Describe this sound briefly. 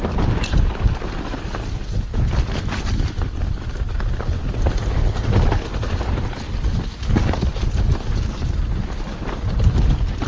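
Wind buffeting the microphone of a mountain-bike rider's action camera on a fast dirt-trail descent, a heavy low rumble, with irregular knocks and rattles from the bike jolting over the bumpy ground.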